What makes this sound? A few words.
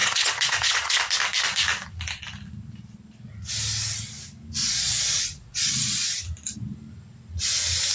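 spray paint can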